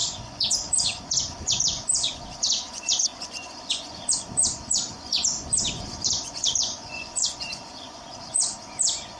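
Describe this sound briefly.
Saffron finches calling.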